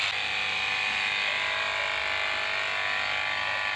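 Small battery-powered spray pump running with a steady electric-motor hum while it sprays.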